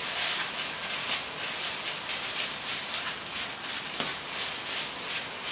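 Garlic fried rice sizzling in a nonstick pan while being stirred and turned with a plastic spatula: a steady frying hiss with repeated short scraping strokes, and a sharp tap about four and a half seconds in.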